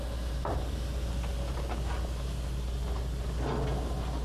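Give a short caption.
Tomato slices and burger buns sizzling on the hot grates of a gas grill, over a steady low hum.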